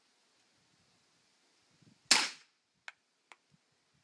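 Fort-12G 9 mm P.A.K. gas pistol firing a single Teren-3 gas cartridge about two seconds in, a sharp shot with a short tail, and the cartridge is strong enough to cycle the slide and reload. Two light clicks follow about a second later.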